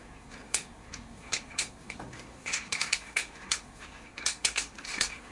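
Irregular sharp clicks and light clinks of small GSG-5 lower-assembly parts being handled and fitted together by hand.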